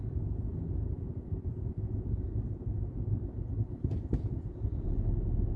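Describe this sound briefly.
Low engine and road rumble heard inside a car's cabin, steady while the car waits in traffic.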